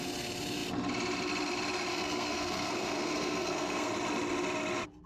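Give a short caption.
Wood lathe running with a steady motor hum while an abrasive pad sands the spinning red cedar.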